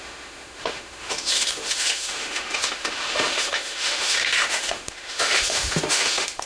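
Paperback colouring book being handled: pages rustling as it is closed and turned over, with a few light knocks against the desk.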